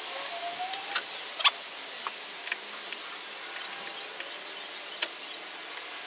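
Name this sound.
screw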